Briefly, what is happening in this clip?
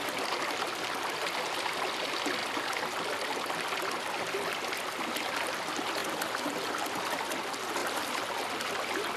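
Steady rushing and trickling of water along the hull of an aluminium canoe as it moves through calm water.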